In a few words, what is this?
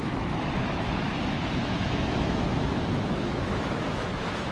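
ocean waves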